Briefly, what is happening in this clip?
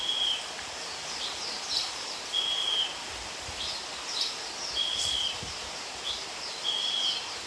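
Birds calling in a dawn chorus.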